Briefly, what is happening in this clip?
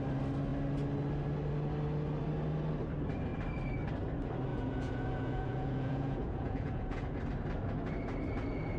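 Mitsubishi Lancer Evolution IX rally car's turbocharged four-cylinder engine at full throttle, heard from inside the cockpit: the revs climb and drop back several times as it shifts up through the gears.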